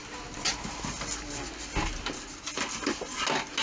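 Handling noise of cameras on a shop shelf: a few light knocks and clicks, then a quick cluster of sharper knocks about three and a half seconds in, the loudest of them.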